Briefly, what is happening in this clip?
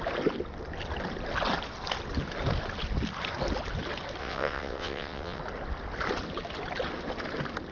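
Choppy sea water sloshing and splashing right at the microphone, which sits at the waterline, with wind buffeting the microphone; irregular small splashes all the way through.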